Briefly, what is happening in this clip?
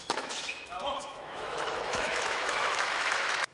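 Tennis rally sounds on a hard court: rackets striking the ball, the ball bouncing, and the players' shoes and efforts, with a quick run of sharp hits.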